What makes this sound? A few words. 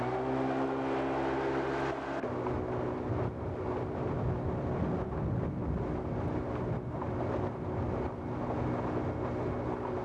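outboard motor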